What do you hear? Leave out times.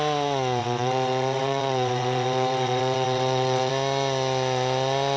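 Husqvarna two-stroke chainsaw ripping a hard maple round lengthwise along the grain, the noodling cut that throws long shavings. The saw runs at low revs.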